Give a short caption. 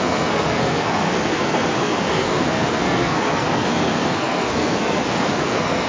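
River water rushing over boulders.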